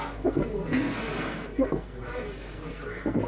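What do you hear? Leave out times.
A person gulping carbonated water from a can: irregular swallows and small throat noises.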